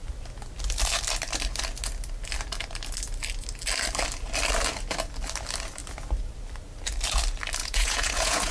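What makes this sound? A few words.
card pack wrapper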